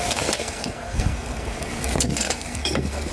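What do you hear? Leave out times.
Metal clinks and knocks from a chip trailer's rear door latches being worked, over a truck engine running steadily, with wood chips spilling out of the back.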